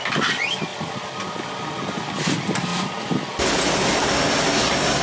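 A rug being dragged and rolled up on a concrete floor, with scattered scrapes and soft knocks. About three and a half seconds in, a vacuum cleaner's steady motor noise cuts in abruptly and is the loudest sound.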